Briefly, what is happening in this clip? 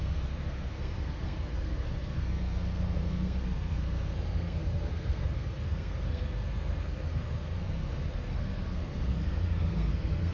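Cabin noise of an Alexander Dennis Enviro400H City hybrid double-decker bus under way: a steady low rumble of the drivetrain and road noise, swelling and easing a little as the bus moves.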